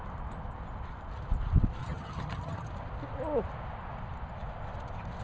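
Dog's paws pounding the turf as an English Pointer gallops past, over a low rumble of wind on the microphone. A loud thump comes about one and a half seconds in, and a short pitched call a little before the two-thirds mark.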